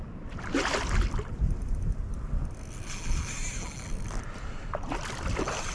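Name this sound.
fish splashing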